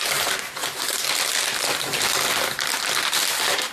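A white plastic poly mailer bag crinkling and rustling loudly and continuously as hands pull it open.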